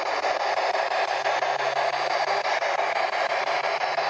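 Ghost-hunting spirit box sweeping through radio stations: a loud, steady hiss of radio static chopped by fast, even ticks as it jumps from station to station.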